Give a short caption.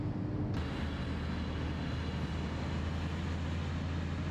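Fendt 942 Vario tractor's diesel engine running steadily under load while pulling an 8-metre Kuhn HR 8040 rotary power harrow through the soil, with a higher whine layered over the engine's deep hum.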